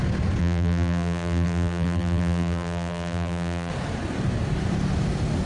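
Steady low hum of an idling vehicle engine over a low rumble. The hum fades about two and a half seconds in and returns near the end.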